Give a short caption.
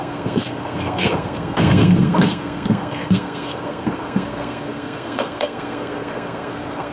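Kitchenware clinking and knocking: scattered sharp taps and clinks.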